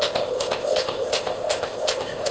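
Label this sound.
skipping rope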